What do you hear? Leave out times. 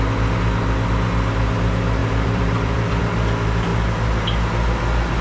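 Engine of a hydraulic boat-transport trailer running steadily under the load of a sailboat.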